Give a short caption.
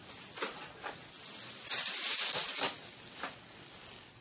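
Hands rummaging through items in a plastic storage bin: irregular rustling and small knocks.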